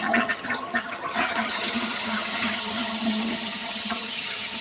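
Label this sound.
toilet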